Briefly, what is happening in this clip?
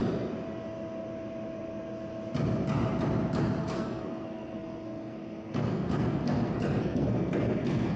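Norton surface grinder running, its wheel grinding a metal bar on the magnetic chuck as the table traverses back and forth.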